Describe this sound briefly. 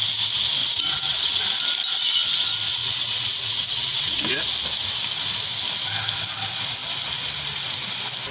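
Sliced onion, sweet peppers and scallion frying in a little oil in a metal pot over a wood fire.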